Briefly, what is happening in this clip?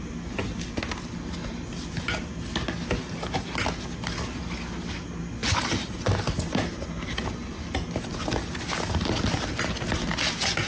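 Cardboard and paper packaging being handled as a watch box is opened: scattered taps, scrapes and rustles as the box, paper flaps and band card are slid and lifted.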